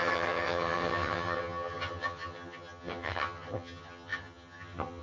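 Masala sizzling in hot oil in a steel pressure cooker as water is stirred in, the sizzle fading away over the first two seconds. Then a spoon scrapes and knocks against the cooker several times.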